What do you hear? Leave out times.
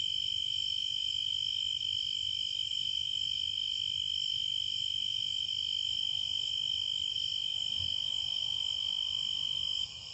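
Crickets trilling in a steady, high-pitched chorus.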